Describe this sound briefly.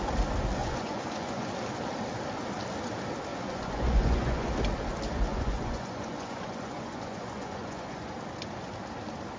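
Steady rain falling.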